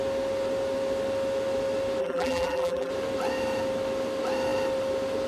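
Stahlwerk MIG MAG 200 Puls Pro welder running with a steady hum. From about halfway in, its wire-feed motor starts up again and again, about once a second, each time a short rising whine, as wire is jogged through the torch; the feed keeps stopping after a short length.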